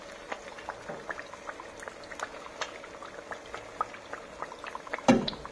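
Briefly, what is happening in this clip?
Battered potato and kumara pieces deep-frying in a wok of hot oil, the oil bubbling with a steady stream of small crackles and pops.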